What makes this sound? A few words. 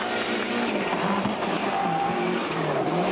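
rally car engine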